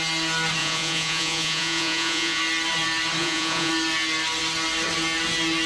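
Angle grinder with an abrasive disc running steadily against the painted steel door panel of a truck cab, stripping paint: a steady motor whine over a gritty grinding hiss.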